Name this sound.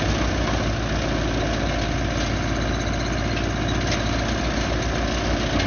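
wood chipper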